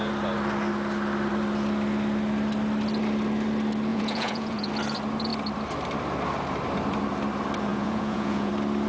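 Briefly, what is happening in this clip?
VW Super Beetle rat rod's engine running under way, heard from inside the car with road and wind noise.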